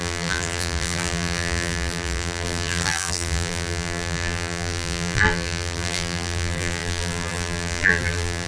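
Water poured from a plastic measuring jug into a steel pot of rasam, splashing and dripping, over a low steady hum. A sharp knock of the wooden spoon against the steel pot a little past halfway, and a lighter one near the end.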